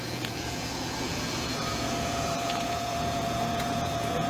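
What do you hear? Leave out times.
Steady hum and whir of running commercial refrigeration equipment.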